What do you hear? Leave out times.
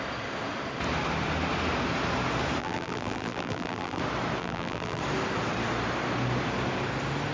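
Street traffic heard from above.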